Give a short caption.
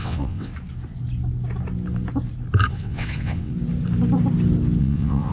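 Backyard chickens clucking softly as they scratch and peck in the dirt, with small scratching clicks and a low steady hum underneath.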